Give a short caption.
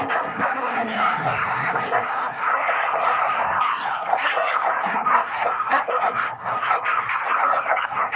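Many hunting dogs yelping and barking at once in a dense, continuous chorus of overlapping high yips.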